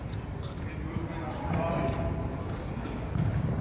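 Futsal ball being kicked and bouncing on a hard indoor court, with two sharp knocks near the end, and players' voices in the background.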